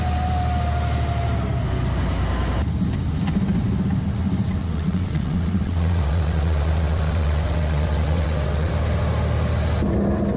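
Tor air-defence system's two-section articulated tracked carrier driving past, its engine running with a steady low drone. The sound shifts abruptly about two and a half seconds in and again near the end, where a high steady whine comes in.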